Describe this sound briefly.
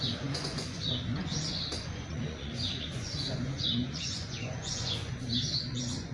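Small birds chirping.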